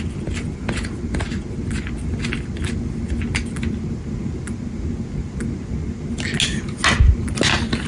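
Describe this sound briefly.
Small hex driver turning a tiny bolt into an RC crawler's motor mount: faint, irregular clicking.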